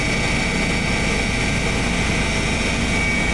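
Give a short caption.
Helicopter in flight heard from aboard: a steady engine and rotor drone with a high, steady whine on top.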